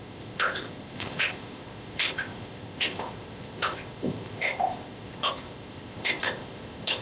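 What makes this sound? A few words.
clicks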